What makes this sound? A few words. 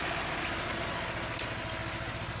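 tractor engine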